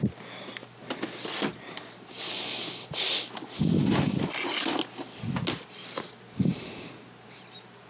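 Handling noise from plastic movie cases held close to the microphone: irregular knocks and clicks with hissy scraping and sliding in between, loudest a little past the middle.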